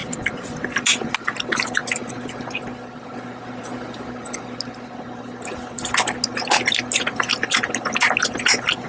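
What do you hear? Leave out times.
Wet chewing of soft poached chicken and instant noodles.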